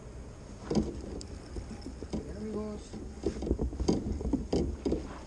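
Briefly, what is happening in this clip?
Irregular knocks and clatter of fishing gear against a kayak while the angler works his rod and reel, over water and wind noise on the microphone.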